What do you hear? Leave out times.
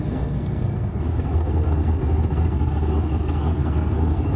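Car engine running steadily with a deep, continuous low drone.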